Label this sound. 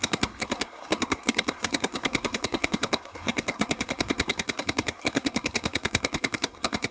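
paintball marker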